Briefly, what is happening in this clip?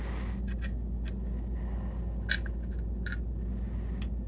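Scattered small metallic clicks and taps of tweezers working the parts out of an ASSA Desmo lock cylinder.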